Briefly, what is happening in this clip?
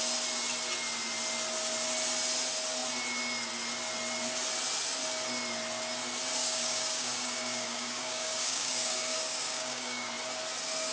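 Upright bagless vacuum cleaner running steadily while being pushed back and forth over a shag rug, picking up scattered dry rice with a crunch. Its motor hum and high whine hold steady.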